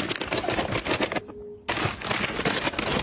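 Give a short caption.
Plastic snack wrappers crinkling and rustling as packets are handled and set into plastic organizer bins, with small taps and clicks.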